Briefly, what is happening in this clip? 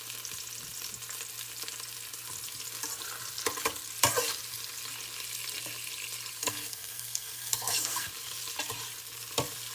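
Onions and tomato wedges sizzling in hot oil in an aluminium pot while a metal turner stirs them, steady frying hiss with several sharp scrapes and knocks of the turner against the pot.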